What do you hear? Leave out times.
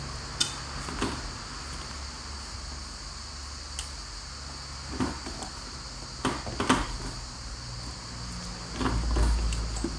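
Pieces of dried stockfish being set by hand into a pan of raw meat and dried fish: a few scattered soft knocks and rustles, over a steady high-pitched background hiss.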